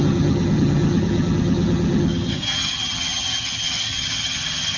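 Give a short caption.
Mustang engine idling smoothly and evenly on a fresh timing chain set, which has cured a broken tensioner rubbing on the chain.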